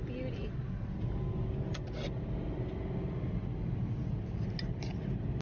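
Road noise inside a moving car's cabin: a loud, steady low rumble with a few sharp clicks, cutting off suddenly near the end.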